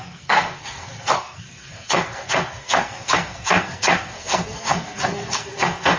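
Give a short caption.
Kitchen knife chopping on a wooden cutting board.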